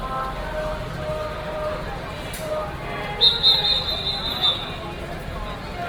Sanmin Rd., Baozhong Township - Baishatun Matsu Pilgrimage Procession
Firecrackers and fireworks, Many people gathered at the intersection, Matsu Pilgrimage Procession
Baozhong Township, Yunlin County, Taiwan